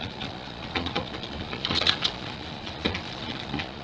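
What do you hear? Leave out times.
A flour bag rustling in bursts as flour is tipped into an empty stainless-steel stand-mixer bowl, with scattered light clicks and knocks from handling, over a faint steady hum.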